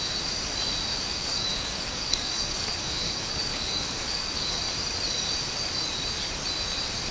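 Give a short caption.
Forest insects trilling in a steady, pulsing high-pitched chorus over a loud even hiss from a trail camera's microphone.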